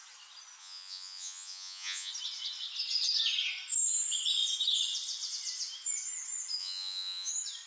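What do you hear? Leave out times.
A songbird singing.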